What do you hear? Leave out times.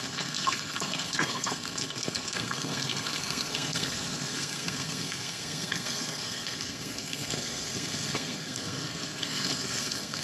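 Potatoes and mushrooms sizzling in a frying pan as they are stirred together, with the utensil scraping and clinking against the pan.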